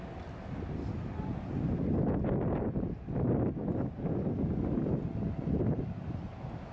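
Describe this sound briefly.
River cruise ship passing close by with its engines running.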